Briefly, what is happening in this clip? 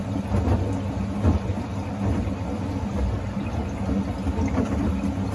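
Siemens iQ700 front-loading washing machine in its final rinse.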